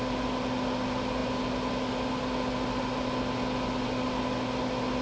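Steady background hum: an even noise with a constant low tone and fainter higher overtones, with no distinct events.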